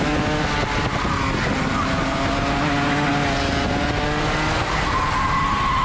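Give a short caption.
Rotax two-stroke kart engine at racing revs.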